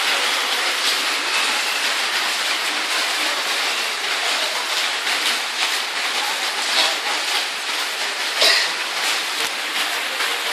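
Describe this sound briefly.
Heavy rain and rooftop rainwater running through the drain pipes, a steady dense hiss.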